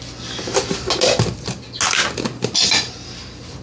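Several separate clinks and knocks of a metal spoon against dishware in the kitchen, as butter is being scooped out.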